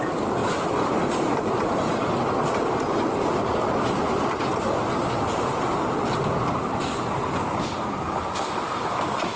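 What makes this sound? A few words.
steam train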